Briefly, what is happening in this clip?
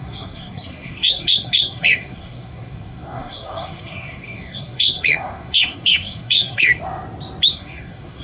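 Red-whiskered bulbul giving its flock-gathering call: runs of short, high chirps, each falling in pitch, several in quick succession.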